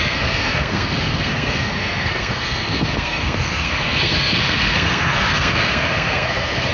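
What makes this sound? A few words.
aircraft engine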